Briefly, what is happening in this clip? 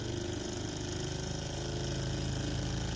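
Small hot-air Stirling engine model running steadily on its alcohol-burner flame, its flywheel belt-driving a little DC motor as a generator: a continuous mechanical whir and clatter.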